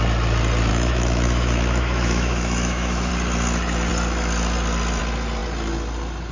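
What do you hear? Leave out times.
Mahindra Arjun 605 tractor's diesel engine running steadily under load as it pulls a full trolley of sugarcane past.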